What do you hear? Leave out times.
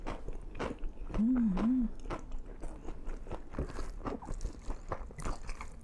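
Close-up mouth sounds of eating: steady chewing and crunchy bites of fried rice with bacon, Spam and kimchi.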